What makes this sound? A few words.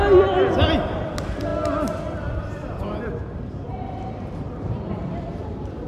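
judo match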